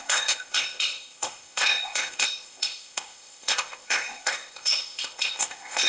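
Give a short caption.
A 24 mm 12-point box-end wrench clinking in short irregular clusters on the oil pressure sensor of a 3.5-litre V6: the wrench is fitted onto the sensor, turned a little, lifted off, flipped and refitted, over and over.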